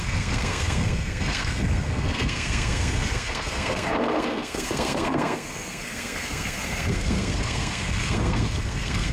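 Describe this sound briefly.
Wind buffeting a chest-mounted GoPro's microphone as a mountain bike descends fast over gravel and dirt trail, with tyre noise and a steady low rumble. Short rattles and knocks from the bike come through over bumps several times.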